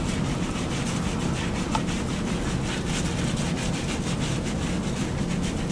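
The soapy sponge side of a surgical scrub brush rubbing up and down a lathered forearm in steady, repeated strokes.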